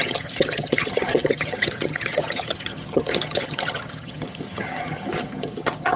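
Light clicks and knocks of bait and terminal tackle being handled at a bait tub on a small fishing boat, with water sounds and a low steady hum underneath. A sharper knock comes about three seconds in, and a quick cluster of clicks near the end.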